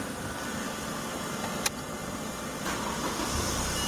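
A single sharp click about two seconds in, then near the end the car's ignition key is turned and a hiss with a low hum comes in, the starter cranking the engine to give the plugged-in tyre inflator power.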